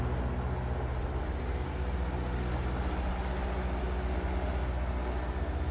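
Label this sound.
motorboat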